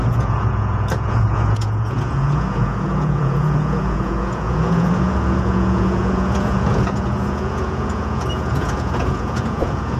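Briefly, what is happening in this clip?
Motor grader's diesel engine running, heard from inside the cab.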